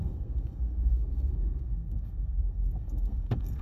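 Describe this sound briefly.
Jeep driving over a snowy dirt trail, heard from inside the cab: a steady low rumble of engine and tyres.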